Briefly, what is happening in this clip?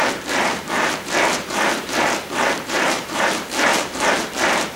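Smovey swing rings shaken in a steady rhythm.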